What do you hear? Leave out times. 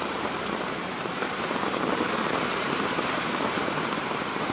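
Heavy rain pouring steadily onto a street and pavement, a continuous loud hiss.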